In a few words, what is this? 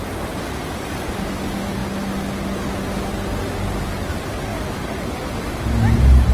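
waterfall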